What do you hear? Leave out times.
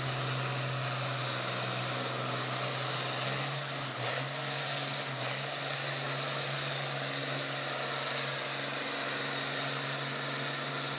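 International Harvester 1066 Turbo farm tractor's diesel engine running hard under full load, pulling a weight-transfer sled.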